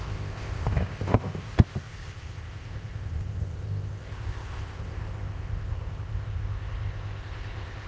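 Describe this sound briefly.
Ocean surf breaking and washing on a sandy beach, with wind buffeting the microphone in a low rumble.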